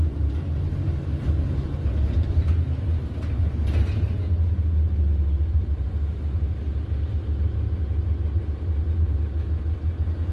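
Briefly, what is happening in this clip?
Iveco Urbanway city bus heard from inside the passenger cabin while driving: a steady low engine and road rumble, its engine note rising and falling as the bus speeds up and slows. A few sharp clicks sound over it.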